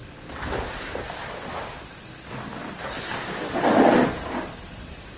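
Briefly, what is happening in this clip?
Karate gi swishing and snapping and feet sliding and stamping on the floor as kata techniques are performed: a string of short swishes.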